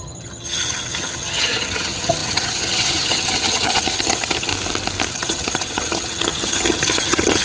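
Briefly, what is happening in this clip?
Hot ghee poured from a pan over rice in a large aluminium cooking pot, sizzling with a dense run of sharp crackles where it hits.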